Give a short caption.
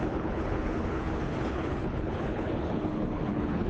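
A heavy vehicle's engine running steadily close by: a loud, continuous low rumble whose pitch drifts slightly.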